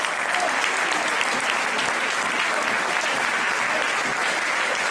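A large crowd of football supporters applauding steadily, a dense unbroken clatter of clapping.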